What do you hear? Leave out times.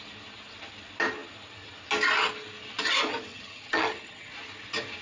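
Metal spatula scraping and clanking against a stainless-steel wok while stirring eggplant and minced pork.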